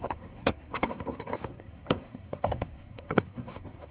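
Plastic glove-box stop tab and glove compartment being worked free by hand: irregular sharp plastic clicks, taps and knocks with some rustling.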